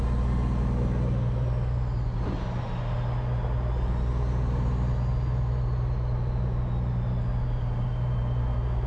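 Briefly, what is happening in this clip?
Semi truck's diesel engine running while driving, heard from inside the cab.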